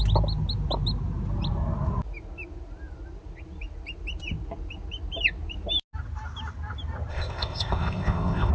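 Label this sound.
chicken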